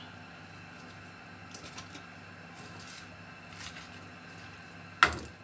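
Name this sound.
wooden spoon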